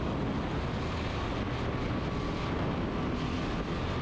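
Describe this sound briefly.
Racing go-kart under way at speed, its motor note holding steady and shifting up and down in pitch as it is driven round the corners of the lap.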